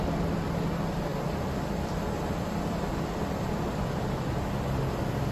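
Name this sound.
train wheels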